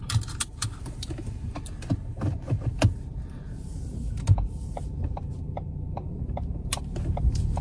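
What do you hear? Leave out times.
Inside a car.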